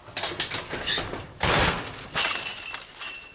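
Galvanised steel-tube frame and chain-link mesh of a mobile duck tractor clattering and rattling as it is brought down over a sheet-metal duck house, with a loud metal crash about one and a half seconds in and a ringing metallic note after the next clank.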